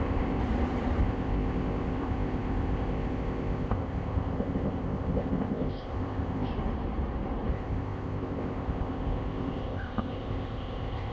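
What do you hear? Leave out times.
Running noise inside a JR East E217 series electric train's motor car: a steady, loud rumble of wheels on the rails, with faint humming tones that come and go.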